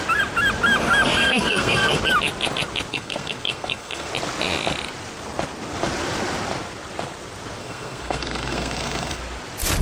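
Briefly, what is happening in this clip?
A gull calling: a run of about ten falling, honking calls.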